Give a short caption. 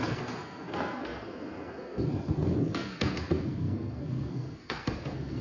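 Skateboard tricks on a low wooden box with a metal edge: repeated sharp pops, the tail and trucks knocking and sliding on the box, and wheels slapping down on concrete.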